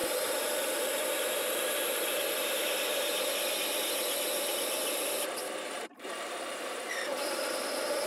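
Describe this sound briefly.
Metal lathe running, its cutting tool working a spinning brass rod.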